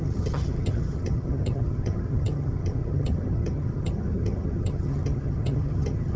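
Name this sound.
turn signal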